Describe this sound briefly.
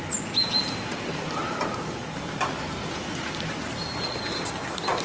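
A few sharp clicks of cats chewing wet food from plastic trays, with short high bird chirps in the background.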